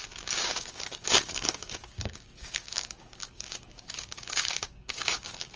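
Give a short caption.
Trading-card packs being torn open and their shiny plastic wrappers crinkled, in irregular bursts of crackling all through, with cards handled and stacked in between.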